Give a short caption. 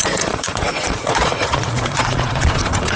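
Running footsteps, an uneven patter of short knocks.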